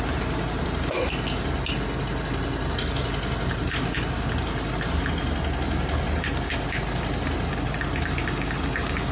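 A few sparse light clicks and taps of a plastic strainer knocking against a glass bowl as fingers press mashed banana paste through the mesh. The loudest click comes about a second in, and softer ones are scattered over a quiet background.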